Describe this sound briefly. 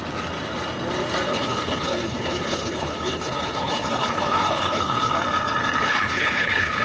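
Airfield background sound: indistinct voices over a steady mechanical hum.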